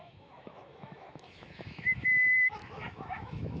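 A person whistles one steady high note for well over half a second, about two seconds in, calling a dog. Faint scuffing and rustling of steps over snowy ground runs underneath.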